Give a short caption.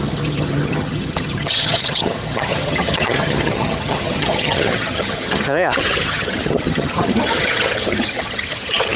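Water sloshing around a small wooden boat as a cast net is pulled back in by hand.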